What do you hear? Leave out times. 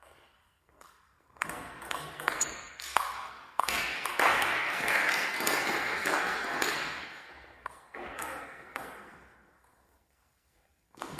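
Table tennis rallies: the celluloid ball clicks sharply off rubber bats and the table, in quick runs of strokes with short pauses between points.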